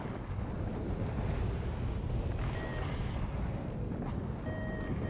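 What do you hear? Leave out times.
Strong wind buffeting the microphone of a paraglider's action camera in flight: a loud, steady rumble.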